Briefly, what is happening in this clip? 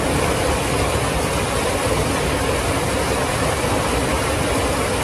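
River water pouring over a small ledge: a steady, unbroken rush.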